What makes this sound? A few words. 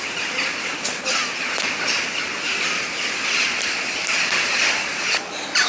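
parakeet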